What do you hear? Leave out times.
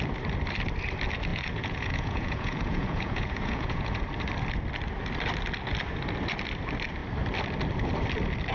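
Alpine coaster sled running fast down its steel tube track: a loud, steady rumble and rattle of the wheels on the rails, mixed with wind on the microphone.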